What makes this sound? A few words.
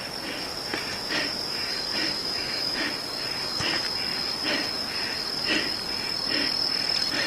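insect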